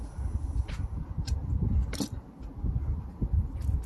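Light clicks and knocks of knife-sharpener parts and stones being handled on a tabletop, over a low rumble. The sharpest click comes about two seconds in.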